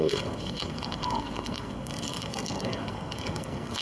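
Crinkling and rustling of a thin protective wrapping being peeled off a coconut shell, with a few small clicks and a sharp snap just before the end.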